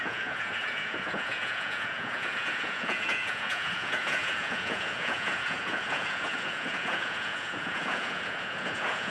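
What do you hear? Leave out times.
Steady running noise of a passenger coach at speed, heard from an open coach window: rumble and rattle, with scattered clicks of the wheels over the rails.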